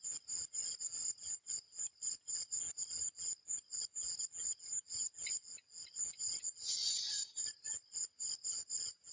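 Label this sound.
cricket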